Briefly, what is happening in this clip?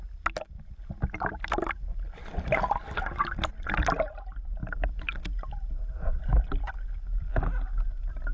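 Water splashing and sloshing at the side of a small boat, with many irregular knocks against the hull and a steady deep rumble, as a large pike is released into the lake.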